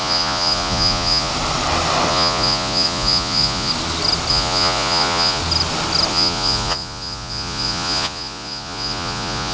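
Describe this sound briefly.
Restored 1930s Emerson 75048 16-inch steel-blade DC fan running steadily on rectified AC, its motor humming under the rush of the blades.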